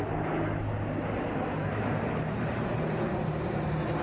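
Loud, steady jet engine noise from a formation of L-39 Albatros jet trainers flying overhead.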